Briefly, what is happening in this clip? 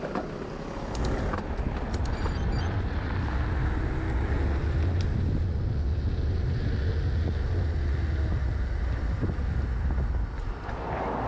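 Mountain bike rolling on tarmac beside road traffic, with steady tyre and road noise and occasional sharp clicks and knocks.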